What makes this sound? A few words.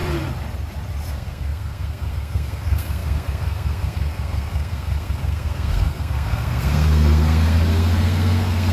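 dump truck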